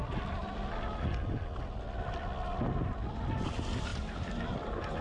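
Wind noise on the microphone of an Arctic Leopard electric e-bike ridden off road, with the bike's electric motor whining and its pitch wavering.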